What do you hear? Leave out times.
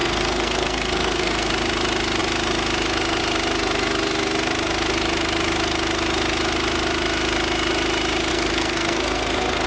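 Woodland Mills HM126 portable bandsaw mill running steadily under load, its gas engine driving the band blade through a log as the head is pushed along the cut.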